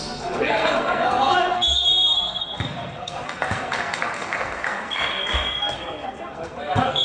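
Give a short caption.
Basketball game in a large gym: the ball bouncing on the court and players shouting, echoing in the hall.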